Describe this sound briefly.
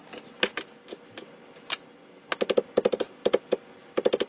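Chef's knife chopping small red chili peppers on a plastic cutting board.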